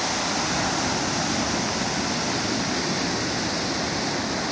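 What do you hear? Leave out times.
Ocean surf breaking and washing up the shore with the tide coming in.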